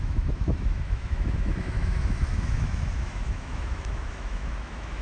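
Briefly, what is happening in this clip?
Wind rumbling and buffeting on the microphone over road traffic on a wet street.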